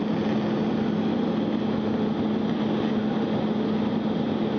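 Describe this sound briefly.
TIG welding arc buzzing steadily with a constant hum while brazing a crack in cast iron with bronze filler rod.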